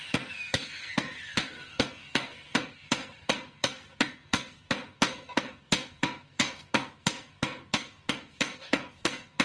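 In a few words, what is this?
hammer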